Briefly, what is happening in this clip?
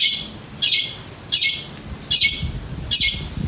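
Long-tailed shrike (cendet) calling from its cage.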